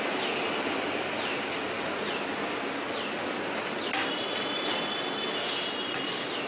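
A single sharp tick of glass about halfway through, as a wine bottle is heated along its score line, typical of the glass beginning to crack. It sits over a steady background hiss, with a bird's short falling chirps repeating about once a second.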